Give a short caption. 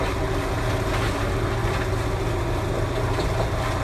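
Duratech HD-10 tub grinder running under load, a steady engine drone mixed with the crackling and knocking of wood and brush being ground in the tub.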